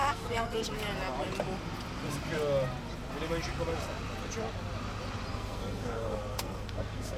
prise de son au zoom H2 dimanche 24 janvier 2010 au matin vieux port de marseille